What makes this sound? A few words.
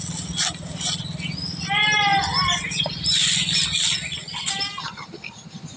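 animal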